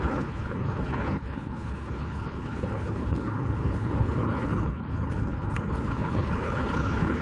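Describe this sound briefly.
Steady rumble of engines and road traffic around a steel-frame construction site, with a faint steady whine and a few brief knocks.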